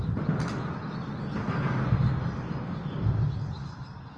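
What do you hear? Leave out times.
Highway traffic passing on the overpass overhead: a steady rumble and rush that swells and fades as vehicles go by.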